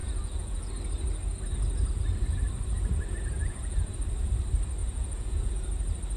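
Rural outdoor ambience: a steady, high-pitched, pulsing insect trill over a low rumble, with a click just after the start and a few faint bird chirps in the middle.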